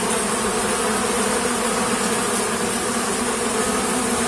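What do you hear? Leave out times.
Bees buzzing.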